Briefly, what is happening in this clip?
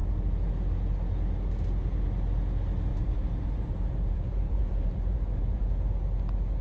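Steady low rumble of a moving vehicle heard from inside the cab: tyres on the highway and engine running at cruising speed.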